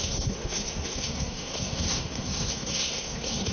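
Plastic bags and clothing packets rustling and crinkling as they are handled, with one louder crinkle a little past halfway.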